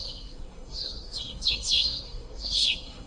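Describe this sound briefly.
House sparrow chirping.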